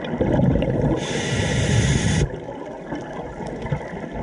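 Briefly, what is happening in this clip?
Scuba breathing heard underwater through the regulator: three short hisses of air drawn through the demand valve, between longer low gurgles of exhaled bubbles.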